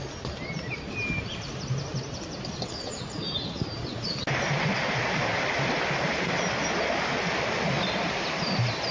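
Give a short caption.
Woodland birds chirping and trilling over quiet outdoor background noise, with a few sharp clicks.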